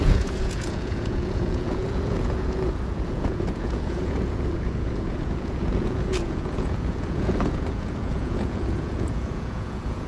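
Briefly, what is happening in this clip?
Wind rushing over the microphone and bicycle tyres rolling on asphalt while a bike is ridden.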